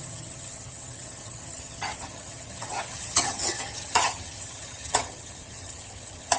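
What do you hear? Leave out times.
Blended tomato sizzling in a hot non-stick pan of scrambled egg, the hiss slowly fading as it cooks down. A slotted steel spatula scrapes and taps against the pan now and then as it is stirred in.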